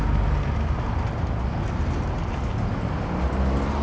Berlin: Vermessungspunkt Friedelstraße / Maybachufer - Klangvermessung Kreuzkölln ::: 29.03.2011 ::: 10:09